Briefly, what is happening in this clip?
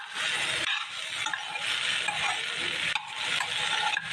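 Chopped okra frying in a stainless-steel pan, sizzling steadily, while a metal spoon stirs it, scraping and clinking against the pan every so often.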